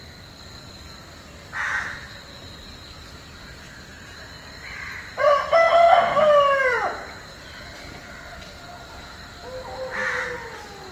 Soundscapes > Other
AMB-Morning,Rooster,Cricket,PeopleWalk,BikePass-Kathmandu,Nepal-11Jul2025,0446H
Morning ambience with rooster, cricket, crow, and other birds, people and motorbike passing - recorded with iPhone 14 internal microphone. Recorded in Satungal, Kathmandu, Nepal.
AMB, Bike, Cricket, Kathmandu, Morning, Nepal, People, Rooster, Walking